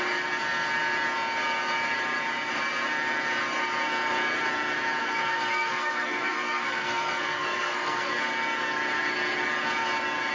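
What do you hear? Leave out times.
Corded rotary polisher running steadily at about 1500 to 2000 RPM, its foam composite pad buffing rubbing compound into car paint: an even motor whine with many steady tones.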